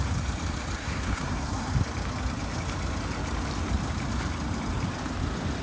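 Vauxhall Vivaro van's 1.6-litre diesel engine idling steadily.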